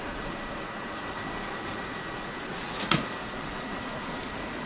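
Cooked rice being shaken out of a plastic bag and pressed by hand onto ground beef and flour tortillas, giving a soft rustle and squish over a steady background hiss. One sharp click comes about three seconds in.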